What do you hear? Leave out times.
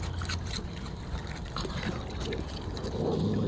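A raccoon drinking and dabbling at a bucket of water: scattered small splashes, slurps and knocks.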